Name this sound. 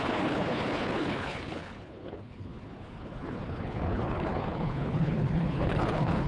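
wind noise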